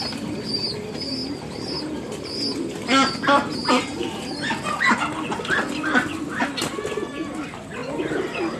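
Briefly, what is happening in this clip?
A flock of Muscovy ducks makes a murmur of soft, low calls.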